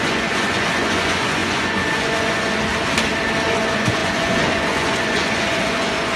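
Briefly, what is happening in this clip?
Conveyor-fed horizontal paper baler running: a steady machine drone with a few held tones.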